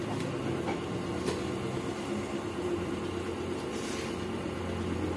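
A steady low mechanical hum, with a couple of faint knocks.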